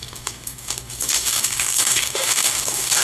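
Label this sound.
card handling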